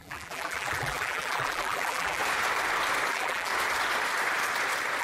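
Audience applauding, swelling over the first second or so and then holding steady.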